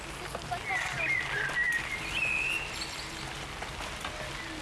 A Serrières en allant vers la via Rhôna passage de jeunes cyclistes en écoutant les merles.